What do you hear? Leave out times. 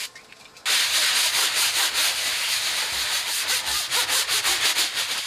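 A cloth rubbing and wiping over the metal lid of a Kenwood KA-405 amplifier in long stretches of dry scrubbing.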